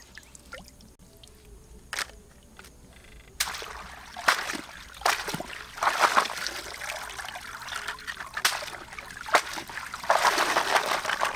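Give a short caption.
Water splashing and trickling in repeated bursts as live mud crabs are swished by hand in a muddy pool, rinsing the mud off them.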